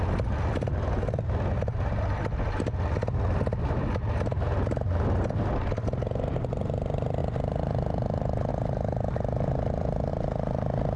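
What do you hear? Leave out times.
A motorized bicycle's 212 cc single-cylinder four-stroke gas engine running steadily while riding, with wind buffeting the microphone.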